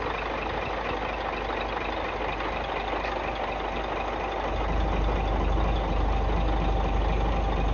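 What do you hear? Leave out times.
Scania tractor unit's diesel engine idling steadily.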